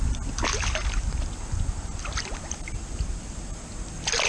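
Hooked spotted bass splashing at the surface as it is reeled in, with a louder splash about four seconds in as it is grabbed by hand and lifted out of the water, over a low rumble.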